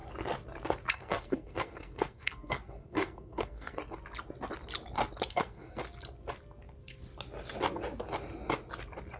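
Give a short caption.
A man chewing a mouthful of rice and menudo soup, heard up close.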